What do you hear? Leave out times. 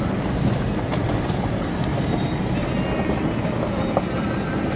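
Vehicle cabin noise while driving over a rough dirt-and-gravel road: a steady low rumble of engine and tyres with scattered clicks and rattles from stones and the body.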